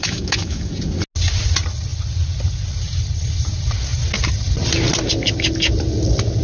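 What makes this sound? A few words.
playing cards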